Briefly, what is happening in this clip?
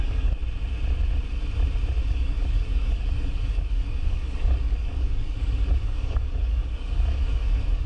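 Cabin sound of an air-cooled VW Beetle's flat-four engine pulling the car along, a steady low rumble.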